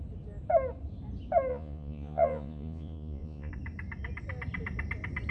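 A bird calling: a short, nasal, downward-sliding call repeated four times at a steady pace of a little under one a second. From about three and a half seconds in it gives way to a rapid, even trill of about ten short notes a second.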